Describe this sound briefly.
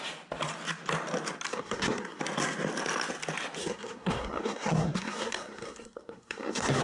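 Hollow IKEA Kallax divider panel being pulled apart by hand: its thin facing sheet tearing away from the honeycomb cardboard core in irregular cracks and rips, with knocks as the panel is handled.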